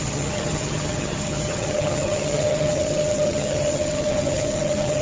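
Steady hum and hiss of running SMT pick-and-place machinery, with a faint steady whine.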